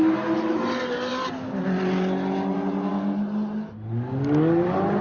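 Recorded race car engine revving, its pitch sliding down and holding, then climbing again about four seconds in.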